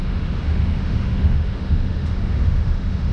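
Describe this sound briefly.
Airliner cabin noise while taxiing: jet engines at idle with a steady low rumble and uneven thumping from the undercarriage rolling along the taxiway.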